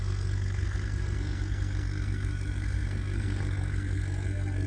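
Car engine idling steadily, a constant low hum.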